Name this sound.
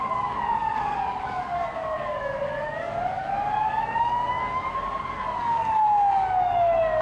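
siren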